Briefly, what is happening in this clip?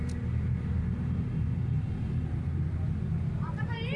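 Suzuki Alto 1000cc VXR carburetted engine idling steadily with its rocker cover off, a low even hum. The mechanic finds its tappet clearances fully closed, which he ties to the car's heavy petrol consumption.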